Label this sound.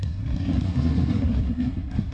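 motorcycle engine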